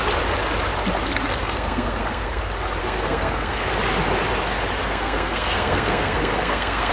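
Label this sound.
ocean waves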